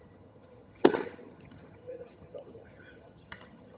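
A pitched baseball smacking into the catcher's mitt about a second in: one loud, sharp pop with a short ring-off. A smaller click follows near the end, with faint voices around it.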